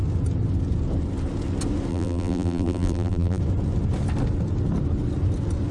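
Steady engine and tyre noise heard from inside a car's cabin as it drives along a wet road in the rain, a constant low hum with a few faint clicks.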